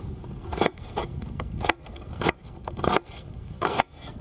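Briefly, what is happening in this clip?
Opinel folding knife chopping a garlic clove on a wooden cutting board.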